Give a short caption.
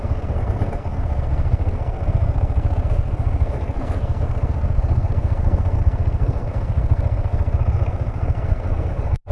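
Motorcycle being ridden: a heavy low rumble of engine and wind noise.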